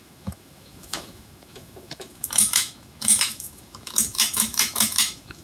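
Harbor Breeze Armitage II ceiling fan running with a vibration rattle: quick runs of light clicks in three bursts, the last and longest about three and a half seconds in.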